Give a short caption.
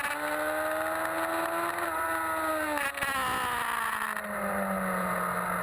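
2001 Yamaha YZF-R1's inline-four engine running hard at speed.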